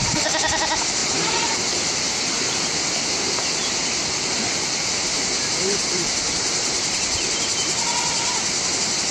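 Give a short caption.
A herd of miniature goats bleating now and then, in short calls.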